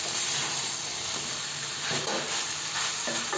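Potatoes, pointed gourd and paneer sizzling in oil and masala in a metal kadhai over high heat, stirred with a spatula, with a few short scrapes of the spatula against the pan.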